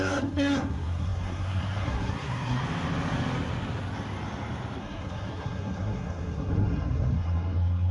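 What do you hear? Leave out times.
Convoy vehicles driving past and honking.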